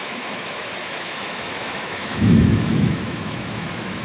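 Steady rain falling, with a short low rumble of thunder about two seconds in that is the loudest part.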